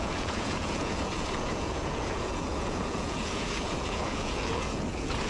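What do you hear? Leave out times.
Mountain bike rolling down a dirt singletrack: a steady, loud rush of wind buffeting the microphone mixed with the rumble of the tyres on the trail.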